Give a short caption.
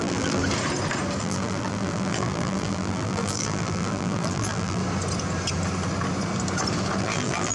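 Komatsu hydraulic excavator's diesel engine running steadily under working load as the machine digs and swings.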